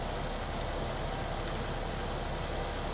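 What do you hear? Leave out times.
John Deere tractor's diesel engine running steadily under load, driving a groundnut thresher while peanut plants are fed through it, with the thresher's drum and fan whirring. The machinery noise holds even throughout.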